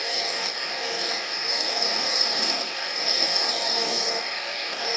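Small handheld rotary engraving drill (Xtreme Challenge) with a fine bit running with a steady high whine while engraving a glass wine bottle. An extra high tone comes and goes every second or so.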